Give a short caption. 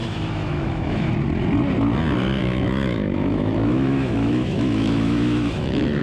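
450-class racing quad's single-cylinder four-stroke engine heard from on board, revving up and falling back again and again as the rider accelerates, shifts and backs off for corners on a dirt motocross track.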